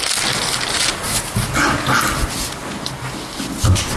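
Paper rustling and handling noise at a table, with scattered clicks, ending in a low thump near the end as a desk microphone on a stand is grabbed and moved.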